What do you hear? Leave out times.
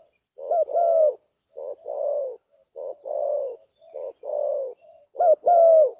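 Spotted dove cooing: a loud, steady run of low coos repeated in quick succession without a pause.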